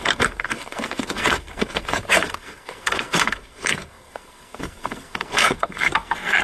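Irregular plastic clicks, knocks and rattles from a 2012-up Chevrolet Sonic's manual shifter assembly and console trim as they are wrestled loose and tilted out of the center console by hand. The sharpest knocks come around the middle and a little past two thirds of the way through.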